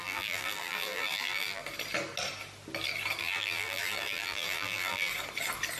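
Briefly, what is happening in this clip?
Metal spoon stirring a thin, dark liquid sauce in a glass mixing bowl: a continuous run of quick, light clinks and scrapes of metal against the glass as the ingredients are combined.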